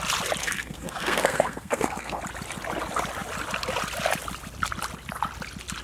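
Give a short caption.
Shallow muddy water splashing and sloshing around bare feet and hands as a person wades and feels through the mud, in irregular bursts.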